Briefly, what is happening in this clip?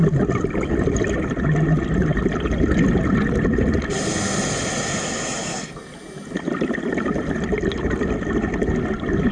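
Scuba diver breathing through a regulator underwater.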